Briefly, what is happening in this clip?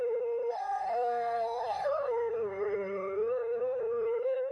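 Gray wolf (Canadian/Rocky Mountain) howling close by.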